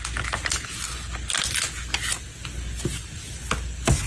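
A paper sticker being peeled off its backing sheet and handled: a few short crinkly rustles and small clicks, the loudest about one and a half seconds in.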